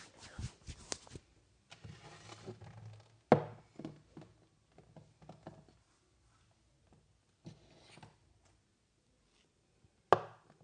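Hands massaging a head: short runs of sharp slaps or taps, the loudest about three seconds in and again near the end, with softer rubbing of hair between them.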